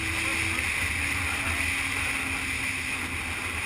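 Motorcycle riding at steady highway speed: a constant engine drone mixed with wind rushing past, with the engine note dropping slightly about a second in.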